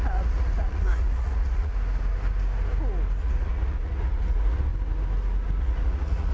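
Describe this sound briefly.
A steady low rumble runs throughout, with faint voices in the background.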